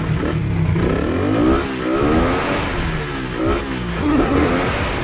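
Suzuki Raider 150's single-cylinder four-stroke engine revved twice, its pitch climbing and falling back each time. It now revs freely and high, a sign that the newly fitted SGP carburettor diaphragm has cured its lack of RPM.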